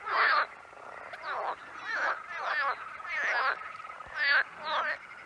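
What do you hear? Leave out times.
A chorus of many frogs calling at once, short croaks repeating irregularly and overlapping one another, over a steady high tone.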